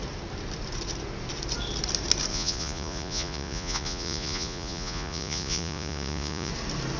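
Thin origami paper crinkling and rustling under the fingers as it is folded and creased: a run of small, irregular crackles, densest about two to three seconds in, over a steady low hum.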